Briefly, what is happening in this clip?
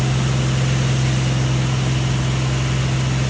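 Single-engine propeller airplane's engine and propeller at takeoff power, heard from inside the cockpit as a loud, steady drone through the takeoff roll and climb.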